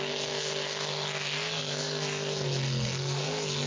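Off-road truck engine held at steady high revs, a constant drone that wavers slightly in pitch about three seconds in, over a steady hiss.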